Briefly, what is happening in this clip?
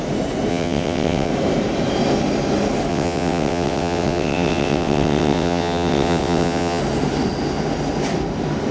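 Interior noise of a Stockholm Metro C14 subway car running at steady speed: a continuous rumble of wheels on rails, with faint brief wheel squeal now and then.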